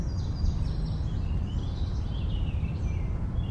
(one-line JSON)
{"title": "Washington Park, South Doctor Martin Luther King Junior Drive, Chicago, IL, USA - Summer Walk 5", "date": "2011-06-18 15:15:00", "description": "Recorded with Zoom H2. An Interactive walk through Washington Pk.", "latitude": "41.79", "longitude": "-87.61", "altitude": "178", "timezone": "America/Chicago"}